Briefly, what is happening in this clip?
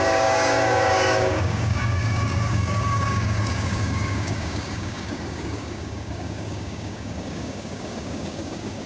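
BNSF freight train's locomotive horn sounding for a grade crossing: a long blast, a short one and a loud long one.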